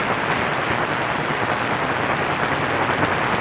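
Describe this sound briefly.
AM radio receiver tuned to a distant station on 1490 kHz giving steady static hiss, with a faint low hum underneath. The station's programme is not heard through the noise.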